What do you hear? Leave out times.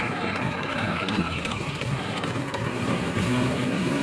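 New Holland 3510 35 hp tractor's diesel engine running under load, pulling a 10-foot rotavator through the soil.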